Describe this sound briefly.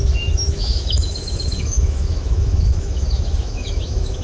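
Wind rumbling on the microphone in an open field, with birds chirping now and then and a faint steady insect trill.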